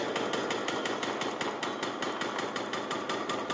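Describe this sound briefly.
A 4,000 kg hydraulic breaker hammer on an excavator pounding concrete, a rapid, steady run of blows.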